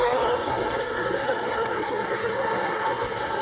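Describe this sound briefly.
Model Baltimore & Ohio F3 diesel locomotive passing.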